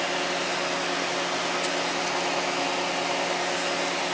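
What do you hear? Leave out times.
Steady whirring machine hum with several held tones, like a fan or blower.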